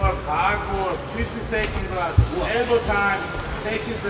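Voices shouting across a fight arena, rising and breaking off in short calls, with a dull thump about two and a half seconds in.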